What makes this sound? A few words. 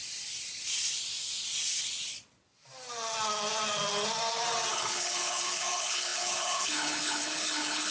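rotary tool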